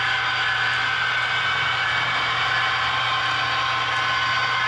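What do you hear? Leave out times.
HO-scale model diesel locomotive's Tsunami sound decoder playing a steady diesel engine drone through its small speaker, together with the running of the model hopper cars on the rails. Several steady high tones ride over a low hum.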